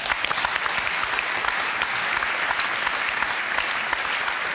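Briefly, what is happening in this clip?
Studio audience applauding, many hands clapping at once; it breaks out suddenly and keeps up steadily.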